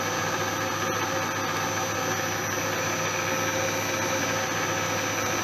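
Vertical milling machine's electric motor running steadily on its variable frequency drive, an even hum with a high whine. It keeps running because the drive is stuck on and won't shut it off.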